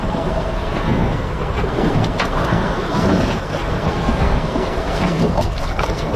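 Wind buffeting the microphone over choppy sea water slapping against a boat's hull: a steady rushing noise with a low rumble and a few faint ticks.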